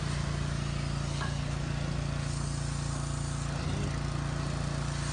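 Pressure washer running steadily, its motor humming under the hiss of the high-pressure water jet spraying against the boat and trailer.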